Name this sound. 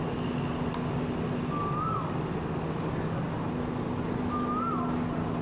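traffic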